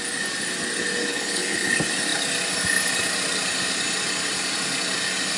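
Stand mixer running steadily as it whips egg whites toward a meringue. A couple of light knocks from a bowl being handled come about one and a half and two and a half seconds in.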